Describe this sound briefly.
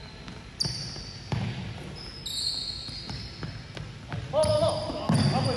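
Basketball game in a large gym: a ball bouncing on the hardwood floor, sneakers squeaking in short high chirps, and players calling out, all echoing in the hall.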